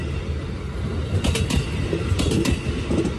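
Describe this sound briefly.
Steam locomotive hauling passenger coaches, working hard.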